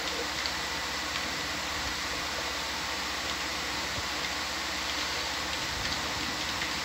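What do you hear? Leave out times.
Steady hiss with a low electrical hum and a few faint clicks: the background noise of the dive's audio feed with nobody talking.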